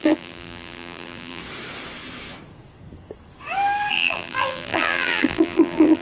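A young girl laughing and then squealing in high, gliding shrieks as she is sprayed with a garden hose. The hiss of the hose's spray is heard between, building for about two seconds before cutting off suddenly.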